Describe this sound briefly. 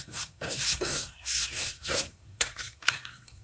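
A hand rubbing and scrubbing paint across a stretched acrylic canvas, in several bursts of quick scratchy strokes with short pauses between.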